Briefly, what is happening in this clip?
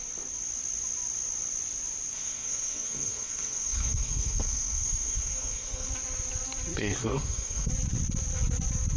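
Insects chirring steadily on one high-pitched note throughout.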